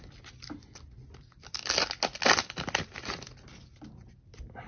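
Hockey card pack wrapper being torn open and crinkled by hand: a short rip at the start, then a louder cluster of rustling and crinkling about two seconds in.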